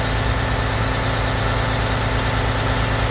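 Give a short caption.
Heli 5000 lb pneumatic-tyre forklift's engine running steadily as it drives out of a box truck.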